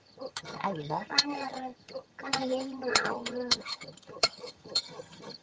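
Metal spatula scraping and clinking against a metal cooking pot as food is stirred over a wood fire, a sharp scrape or clink every half second to second. A few short pitched calls sound in the background near the middle.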